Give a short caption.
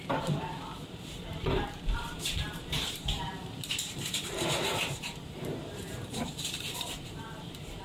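Ground beef and oil starting to sizzle quietly in an enamelware stockpot.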